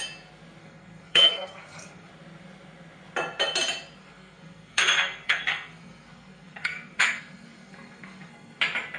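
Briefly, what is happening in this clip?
Porcelain cups and saucers clinking against each other as they are handled, set down and gathered up.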